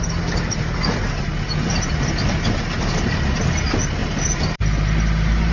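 Jeep engine running and road noise heard from inside the moving vehicle. The sound drops out for an instant about four and a half seconds in, then the low engine hum continues more evenly.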